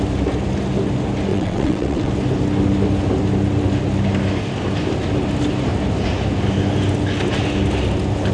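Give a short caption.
The Chongqing Crown Grand Escalator, a long escalator, running while ridden: a steady machine hum under a continuous noisy rumble of the moving steps.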